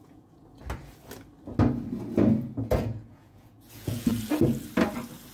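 Kitchen tap running into a stainless steel sink, the water starting about three and a half seconds in. A string of short knocks and rubbing comes from a cloth and vegetables being handled against the steel.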